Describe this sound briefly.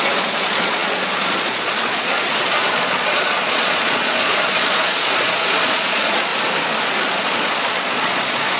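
Märklin H0 model train running steadily along the metal M-track.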